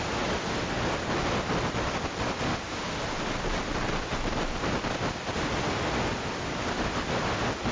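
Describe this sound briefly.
Loud, steady rushing of wind over the microphone of an onboard camera on a Multiplex EasyStar 2 RC plane in flight, with a few brief dips.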